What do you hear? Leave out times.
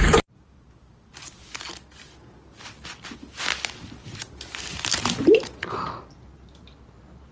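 Thick, crumbly-textured slime pressed and kneaded by hand, giving a dense, irregular run of loud crackles and pops.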